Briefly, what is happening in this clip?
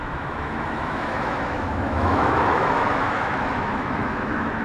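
A car passing on the street.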